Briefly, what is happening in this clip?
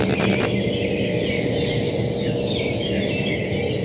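Metal-casting foundry running: a steady industrial buzz with a held higher tone, likened to a tornado siren.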